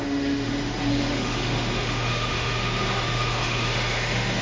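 HO-scale Märklin steam locomotive model running on three-rail AC track with a train of freight cars, its motor humming steadily along with the rolling noise of the wheels.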